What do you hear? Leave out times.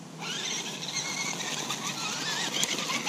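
Electric motor and gear drivetrain of an Axial RR10 Bomber RC rock racer with a Hobbywing setup, whining as it drives.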